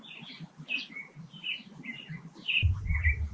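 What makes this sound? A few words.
animal call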